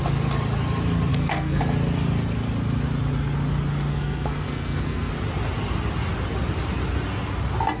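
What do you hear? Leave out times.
Steady street traffic noise with a low engine hum, and a few sharp metal clinks of cooking utensils at a street food stall.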